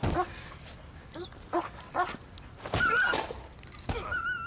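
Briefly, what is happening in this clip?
Sharp stabbing hits and a man's pained cries.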